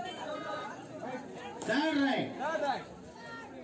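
Men's voices: background chatter with one voice calling out louder for about a second, roughly two seconds in.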